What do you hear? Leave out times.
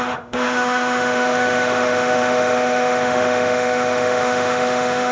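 Makita cordless drill turning the cutter rollers of a CWS-3 copper wire stripper.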